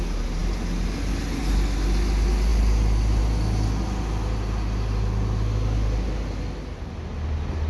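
Diesel intercity coach engine rumbling as the bus drives past close by and pulls away, loudest about three seconds in, then fading, with tyre hiss on the wet road. Another coach's engine rises near the end.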